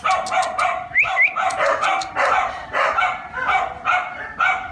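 Dogs barking in a fast, steady run of short barks, a few a second, with a couple of higher rising yips about a second in.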